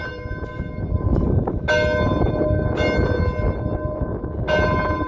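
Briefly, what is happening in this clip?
Church bells ringing.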